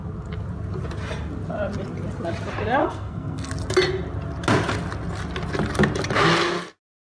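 Electric stick blender running in a steel pot, puréeing boiled carrots, with a steady low motor hum. Two sharp knocks, the loudest sounds, come about three and a half and four and a half seconds in as the blender head strikes the pot. The sound cuts off suddenly about six and a half seconds in.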